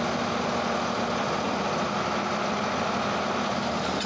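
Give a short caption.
Doosan DX300 excavator's diesel engine running steadily under hydraulic load, with a steady whine, as the material-handling boom and orange-peel grapple move.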